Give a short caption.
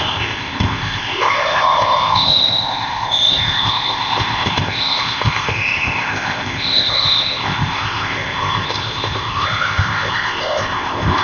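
Indoor volleyball play: the ball being served and struck, with players' and spectators' voices calling out.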